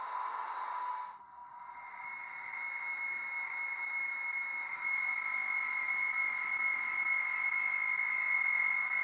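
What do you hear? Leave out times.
Hornby HM7000 sound decoder in a model Class 73 electro-diesel playing its electric-mode locomotive sound: a steady high whine from the decoder's small speaker.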